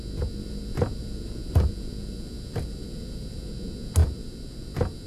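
A low steady hum with a series of irregular heavy thuds, about one a second, that cuts off abruptly near the end.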